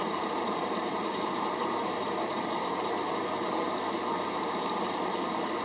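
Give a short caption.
Hoover Optima OPH714D washing machine's water inlet valve open, with water rushing steadily into the machine to fill for the pre-wash after load sensing.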